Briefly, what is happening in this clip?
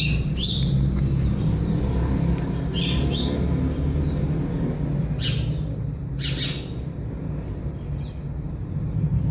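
Small songbirds chirping around the rooftops: many short, high chirps that sweep downward, coming in irregular bursts, over a steady low background rumble.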